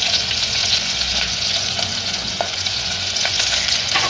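Freshly chopped onion and garlic sizzling in hot oil in an aluminium pot: a steady frying hiss with scattered crackles, the onions just starting their fry toward golden brown. A low steady hum runs underneath.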